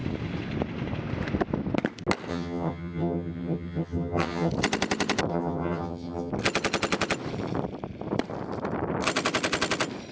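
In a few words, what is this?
machine gun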